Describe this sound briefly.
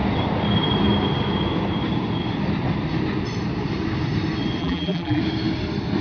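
A long Canadian Pacific freight train's cars rolling slowly past in a steady rumble.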